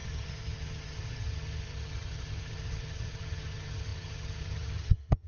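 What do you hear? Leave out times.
Steady electrical mains hum, several low tones with a faint wavering high whine above them.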